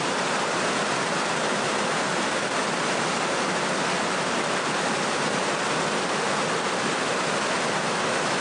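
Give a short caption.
Creek water cascading over a series of low stepped rock ledges: a steady, unbroken rush of falling and churning water.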